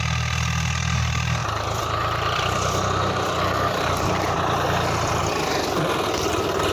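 Swaraj 742 FE tractor's three-cylinder diesel engine running as it works a tilled field: a steady low drone that drops and turns rougher about one and a half seconds in.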